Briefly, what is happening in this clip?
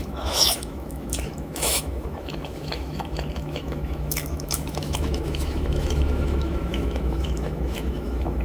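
Close-miked chewing and biting of peeled hard-boiled egg, with sharp mouth clicks and smacks scattered through; a low steady hum underneath.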